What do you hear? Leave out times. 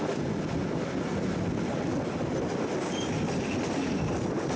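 Tait 'Red Rattler' electric suburban train rolling steadily through the yard, its wheels clattering over the points and rail joints, heard from an open window of the carriage.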